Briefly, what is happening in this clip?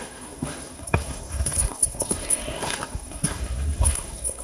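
Footsteps on a dirt forest path, with a steady run of small clicks and low thumps from walking with a handheld camera.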